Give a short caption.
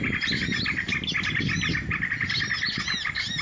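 Many small songbirds chirping and twittering densely and without pause.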